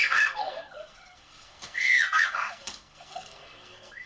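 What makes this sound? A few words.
child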